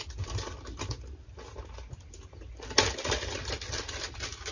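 Packaging being handled and rummaged through on a tabletop: irregular rustling and light clicks, with a sharper knock about three seconds in.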